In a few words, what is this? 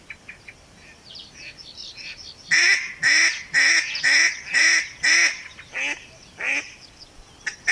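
duck call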